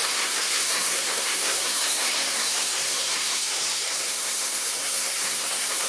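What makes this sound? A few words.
steam locomotive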